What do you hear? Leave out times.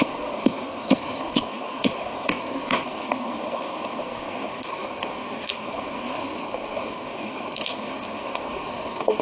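Pestle pounding red chilies in a stone mortar.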